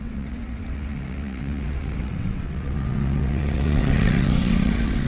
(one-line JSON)
{"title": "宜蘭市凱旋里, Yilan County - under the railroad tracks", "date": "2014-07-22 10:57:00", "description": "Traffic Sound, Trains traveling through, below the railroad tracks\nSony PCM D50+ Soundman OKM II", "latitude": "24.74", "longitude": "121.76", "timezone": "GMT+1"}